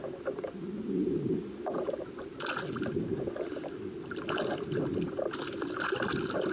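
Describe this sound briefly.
Water lapping and splashing around a sit-on-top kayak, with small clicks and knocks from handling the rod and reel.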